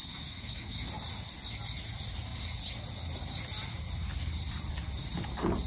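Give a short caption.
Insects chirring steadily in a high, even drone.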